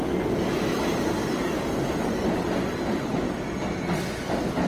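New York City subway train on the Lexington Avenue line pulling out of the station past the platform, its stainless-steel cars rumbling and clattering over the rails. The sound falls away near the end as the last car clears.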